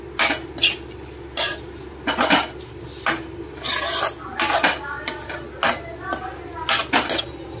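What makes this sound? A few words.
spatula on pan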